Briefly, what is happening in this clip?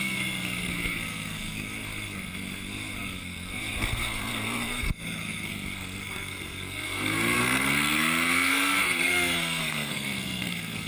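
Supermoto racing motorcycle's engine heard from an onboard camera, its revs repeatedly climbing and dropping under hard acceleration and shifting.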